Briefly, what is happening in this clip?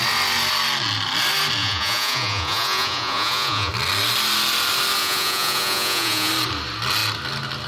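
Monster truck engine revving hard, its pitch climbing and dropping again and again as the truck is driven around the dirt track and up onto a pile of crushed cars.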